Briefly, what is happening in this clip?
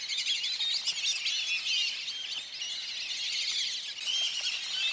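A flock of black-bellied whistling-ducks calling together.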